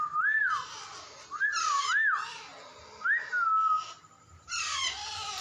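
Harsh calls from a young Alexandrine parakeet, with clear whistles in between that rise and fall in pitch, several in a row.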